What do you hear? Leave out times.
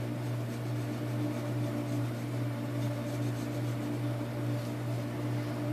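Pencil scratching lightly on paper in small strokes, over a steady low electrical hum.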